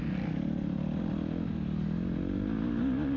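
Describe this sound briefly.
Motocross bike engines revving up and down again and again, pitch climbing and dropping with throttle and gear changes.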